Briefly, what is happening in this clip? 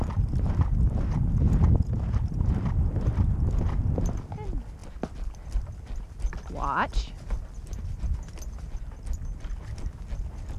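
Hoofbeats of a ridden endurance horse moving along a sandy trail, a steady run of quick, even knocks over a low rumble.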